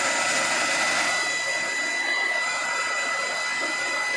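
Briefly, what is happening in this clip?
Hair dryer running steadily, aimed at the face: a continuous rush of air with a thin, steady motor whine.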